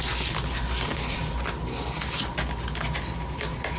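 Light paper handling on a ring planner: soft rustles and a few small clicks and taps as the pages are set in place and pressed flat, over a faint steady hum.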